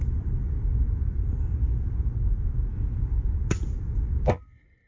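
A single shot from an FX PCP air rifle, a sharp crack about three and a half seconds in, over a steady low rumble. A second sharp click follows just under a second later, and then the rumble cuts off abruptly.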